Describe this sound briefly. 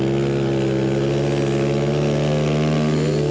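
Kawasaki KLX140 dirt bike with a 170cc big-bore kit, a single-cylinder four-stroke, revving hard under load in deep powder snow. The engine pitch climbs and falls again and again as the throttle is worked, with a few short drops where it eases off.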